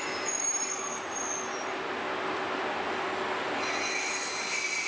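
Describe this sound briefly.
JNR Class EF81 electric locomotive and its 24-series passenger coaches rolling slowly into a platform and braking to a stop. High brake and wheel squeals come in two stretches over a steady hum.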